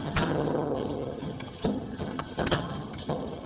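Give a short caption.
A series of irregular thumps and knocks, about half a dozen.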